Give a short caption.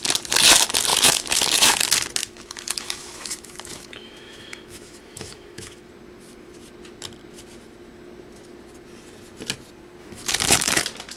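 Plastic and foil wrapping of a 2020-21 Upper Deck Stature hockey card box being torn open and crinkled by hand. Scattered clicks and taps of handling come first.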